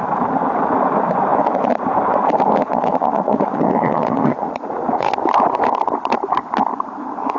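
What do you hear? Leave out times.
River current rushing steadily, heard underwater, with scattered sharp clicks and knocks from a metal crevice tool and stones against bedrock.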